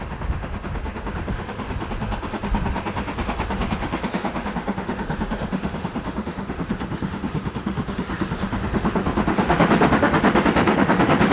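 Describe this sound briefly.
A steam train approaching and passing.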